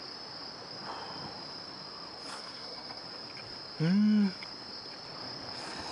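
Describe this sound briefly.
Crickets chirping in a steady, unbroken trill.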